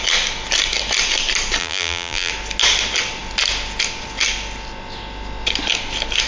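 Hand-twisted pepper grinder grinding peppercorns: a quick series of sharp clicks, about three a second, with a short pause about four and a half seconds in before a few more turns.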